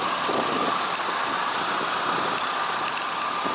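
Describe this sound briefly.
1994 BMW M3 Euro model's 3.0-litre 24-valve inline six idling steadily.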